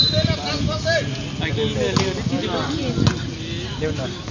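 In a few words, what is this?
whistle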